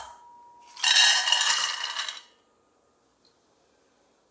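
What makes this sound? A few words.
peanuts in pot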